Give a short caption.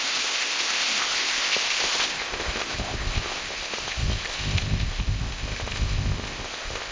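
Steady rain falling, an even hiss with scattered drops.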